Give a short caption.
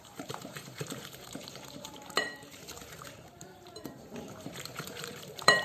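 Silicone whisk stirring a thick semolina batter in a glass bowl: faint, irregular strokes.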